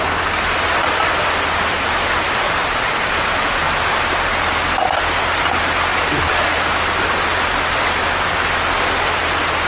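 Steady, even hiss, with a small click near the start and a sharper knock about halfway through.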